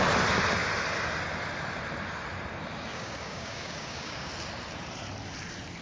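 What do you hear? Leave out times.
Fire department SUV driving past on a wet road.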